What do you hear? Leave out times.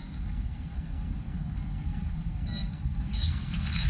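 Small birds chirping over a steady low wind rumble.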